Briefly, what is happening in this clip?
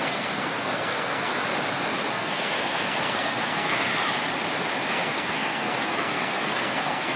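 Overflow from a full reservoir's spillway rushing down a rocky creek channel as fast, turbulent muddy water.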